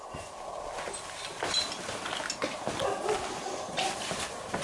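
Footsteps in sandals on a hard floor with faint handling noise and a few light clicks.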